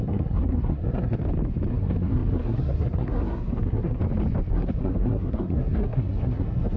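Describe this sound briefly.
Wind rushing over the microphone of a motorcycle-mounted camera at riding speed, with the motorcycle's engine running underneath.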